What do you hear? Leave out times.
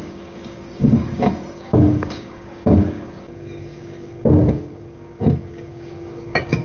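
Ceramic teapot handled on a wooden surface: about a dozen sharp knocks and clinks of china, some leaving a short ringing tone, with lighter clicks of the china lid as it is lifted off.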